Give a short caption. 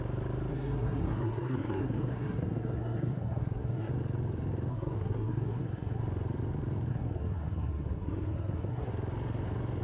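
ATV engine running steadily while riding a dirt trail, its pitch rising and falling a little with the throttle.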